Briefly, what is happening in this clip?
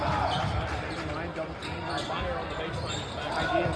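Basketball being dribbled on a hardwood gym floor, repeated bounces under the steady chatter of a crowd in a large, echoing gymnasium.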